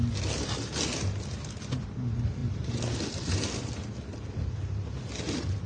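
Plastic parcel mailers crinkling faintly in three short bursts as packages are rummaged through in search of one.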